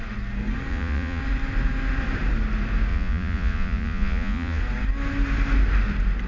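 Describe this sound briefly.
Arctic Cat M8000 snowmobile's two-stroke twin engine revving up and down as the sled is ridden through deep powder.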